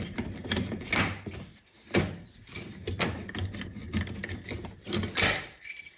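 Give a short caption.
Irregular metallic clicks and knocks from a hand tool working on the wiper spindle of a VW Karmann Ghia's scuttle panel.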